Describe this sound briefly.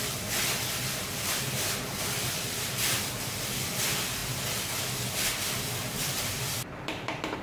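Plastic-gloved hands kneading and pressing mashed sweet potato dough on a floured metal tray: a steady rubbing with soft strokes.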